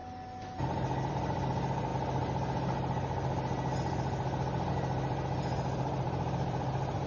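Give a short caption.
Hydraulic power pack of a vertical clothes baler, its electric motor and pump running steadily under load as the ram presses the clothes down.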